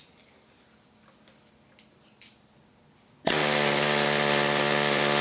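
Pneumatic air hammer running in one steady, continuous burst that starts abruptly about three seconds in, seating a transmission's front ball bearing against the case. Before it there are only a few light clicks of metal parts being handled.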